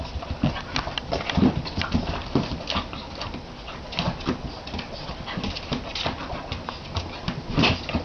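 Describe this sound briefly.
Two puppies, an English x Olde English Bulldog and a Basset Hound x Pug, play-fighting: scuffling and knocks on the floor with short bursts of dog noise scattered through.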